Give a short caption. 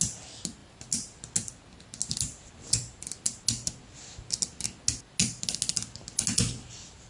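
Small coated magnetic balls clicking as a strand of them is snapped onto a cylinder of balls: many quick, irregular clicks.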